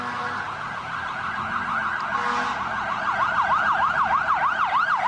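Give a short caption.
Emergency vehicle siren in a fast yelp.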